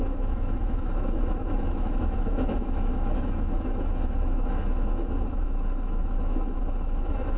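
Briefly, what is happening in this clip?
Electric commuter train running, heard from its front cab: a steady low rumble of wheels and traction motors as it pulls away from a station.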